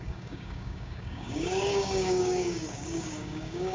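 Chainsaw running on the roof, its engine pitch rising and falling as it cuts into the roofing, starting about one and a half seconds in with a loud hiss over it for about two seconds.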